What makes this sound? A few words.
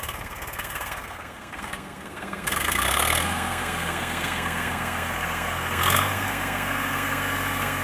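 tractor engine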